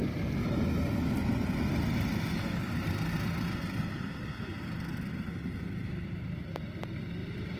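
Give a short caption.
Engine of a vintage 1970s Action Age Scrambler 6x6 amphibious ATV running steadily as it drives over rough ground.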